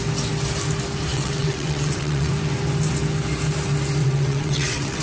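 Hot water poured in a stream from a stainless steel bowl into a large pot of chopped pork offal, splashing onto the meat, over a steady low hum.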